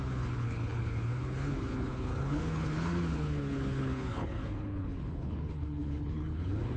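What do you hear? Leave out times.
Polaris 850 two-stroke mountain snowmobile engine running hard through powder, its pitch rising and falling over and over as the throttle is worked.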